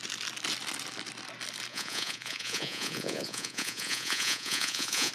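Plastic candy bag crinkling as it is handled close to the microphone, with a sharp snap near the end.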